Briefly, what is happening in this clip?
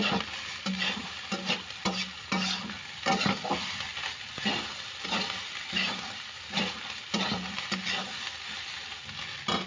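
Rice frying in a metal kadhai, stirred and turned with a metal spatula that scrapes and clicks against the pan over a steady sizzle.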